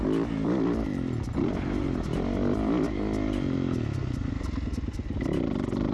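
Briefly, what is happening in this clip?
Yamaha motocross bike's engine revving hard and dropping back over and over as it is ridden around a dirt track, its pitch climbing and falling with each burst of throttle and gear change. Heard up close from a camera mounted on the bike.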